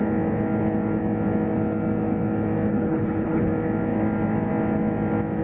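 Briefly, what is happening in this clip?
Airbus A330's Rolls-Royce Trent 700 jet engines at takeoff power, heard from inside the cabin as a steady, loud engine noise with several steady tones, through lift-off and the initial climb.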